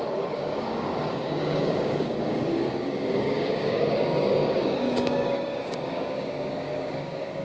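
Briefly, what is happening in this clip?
Volvo refuse truck with a Farid rear-loader body working down the street: its engine and bin-lift and compaction hydraulics running.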